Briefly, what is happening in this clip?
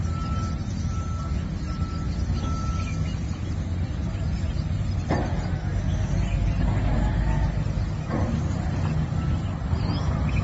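Outdoor ambience dominated by a steady low rumble of distant road traffic.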